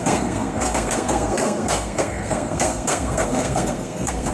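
Large walk-in metal wheel turning on its rollers as a person walks inside it. A steady rumble with sharp clanks about twice a second.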